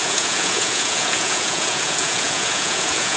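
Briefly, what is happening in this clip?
Steady rain falling, an even hiss of many drops.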